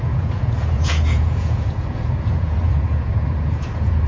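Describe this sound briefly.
Steady low rumble of room background noise.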